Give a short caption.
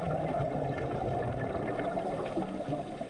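Steady, dense low underwater-style rumble, with a few slow falling moans like distant whale calls.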